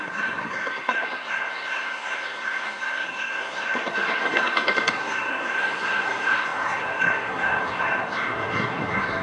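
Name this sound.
train horn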